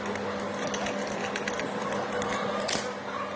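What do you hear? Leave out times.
Light irregular clicks and taps of a small plastic jar being handled.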